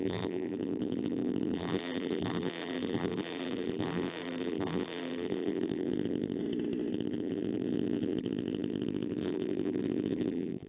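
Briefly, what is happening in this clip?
Baumr-AG 62cc two-stroke chainsaw warming up after a cold start: idling with repeated quick throttle blips, the revs rising and falling in clusters.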